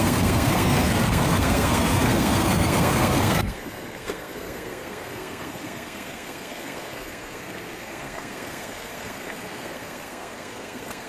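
Loud rushing of a fast stream over rocks, cut off abruptly about three seconds in and replaced by the much quieter, steady flow of a shallow stream.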